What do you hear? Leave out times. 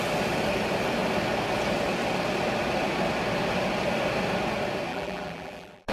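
Hot oil sizzling steadily as rosette cookies deep-fry on their irons, with a low steady hum underneath.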